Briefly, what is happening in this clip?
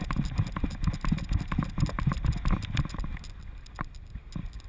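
A running American Staffordshire Terrier's strides, heard through a camera strapped to its back.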